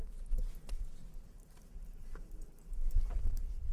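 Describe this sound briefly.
Low rumbling thumps and bumps close to the microphone.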